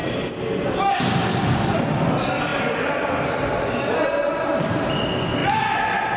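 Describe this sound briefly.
Volleyball rally on an indoor court: several sharp hits of the ball, many short high squeaks of players' shoes on the court floor, and players' shouts, all echoing in a large hall.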